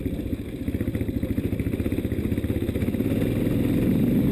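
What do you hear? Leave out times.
Loud, steady low rumble of a ride along a rough dirt track: wind on the microphone mixed with the vehicle's running and jolting noise.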